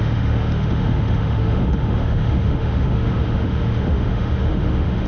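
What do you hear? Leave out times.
Can-Am Commander side-by-side UTV engine running steadily while the machine drives along.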